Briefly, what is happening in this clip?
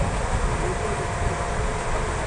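Passenger express train running at speed, heard from an open coach door: a loud, gusty rush of wind and rolling wheel noise.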